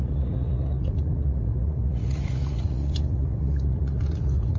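Biting into a chicken biscuit sandwich and chewing it, with a few soft crumbly bites and small mouth clicks. Underneath is a steady low rumble from the car the eater is sitting in.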